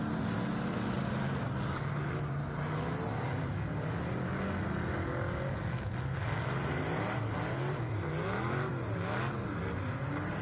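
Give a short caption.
Several demolition-derby car engines revving hard at once, their pitch climbing and falling again and again as the cars spin their wheels and drive about. A few sharp bangs stand out among them.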